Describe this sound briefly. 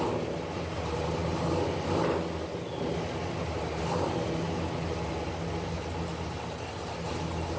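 Small-block V8 (a 400 cubic inch small-block Chevrolet) coming in abruptly and running steadily while the T-56 six-speed is run through the gears on a newly bled hydraulic clutch.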